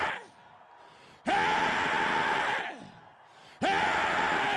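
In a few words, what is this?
shouting man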